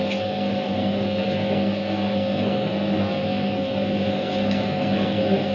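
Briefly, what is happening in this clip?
Światowit M4 impeller washing machine washing a load: its capacitor-run EDA SED-110-4 electric motor hums steadily while the impeller churns the water and laundry.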